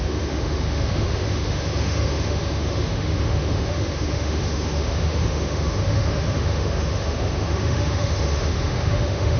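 Steady rushing air of a paint booth, a deep rumble under the hiss of a gravity-feed paint spray gun spraying silver paint.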